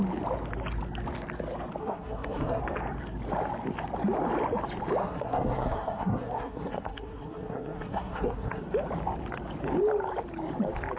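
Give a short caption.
Pool water sloshing and gurgling against a waterproof action camera held at the waterline. It gives irregular muffled splashes and knocks as small waves wash over the microphone.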